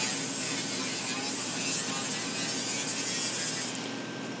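Angle grinder with a cut-off disc running steadily while cutting through the sheet-steel inner sill of a 1973 Triumph TR6. About four seconds in it comes off the metal and the sound eases, its pitch falling briefly.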